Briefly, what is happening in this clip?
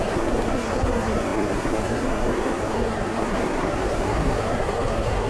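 Ocean surf breaking and washing up a sandy beach, a steady roar, with wind rumbling on the microphone.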